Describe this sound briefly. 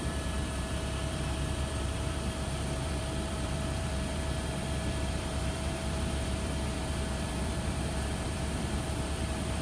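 Helicopter in flight heard from inside the cabin: a loud, steady deep drone of rotor and engine with a steady whine over it.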